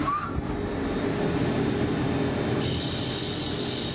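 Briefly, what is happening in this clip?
CNC lathe machining an aluminium sprocket blank: the spindle runs with a steady hum while the tools cut.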